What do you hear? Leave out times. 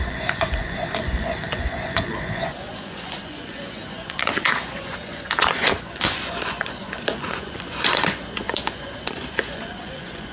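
Pot of ragu sauce simmering on the stove, bubbling and spattering as it reduces.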